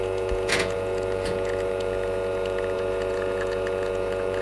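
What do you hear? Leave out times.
Espresso machine running steadily while a shot is pulled: a constant low hum under a steady ring of several tones.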